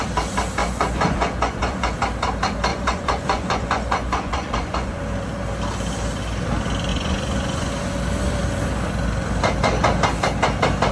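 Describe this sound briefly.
Heavy diesel construction machinery running with a fast, even knocking beat over a steady hiss.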